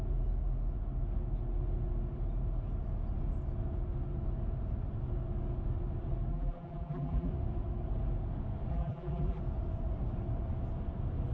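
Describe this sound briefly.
Car driving at steady speed on a paved road, heard from inside the cabin: a steady low rumble of tyres and engine, with a faint steady hum over it.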